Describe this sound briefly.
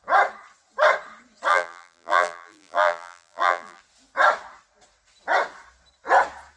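German Shepherd Dog barking steadily at a helper in the blind: the hold-and-bark of the IGP protection phase.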